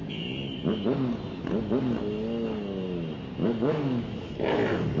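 Several motorcycle engines being revved in a group protest ride, throttles blipped so the pitch swings up and falls back, with one longer rev in the middle.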